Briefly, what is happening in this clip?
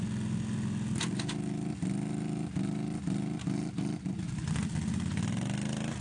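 ATV engine running at a lumpy, pulsing idle.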